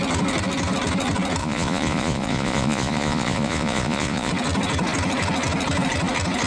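Small boat engine idling, heard faintly as a fast, even putter.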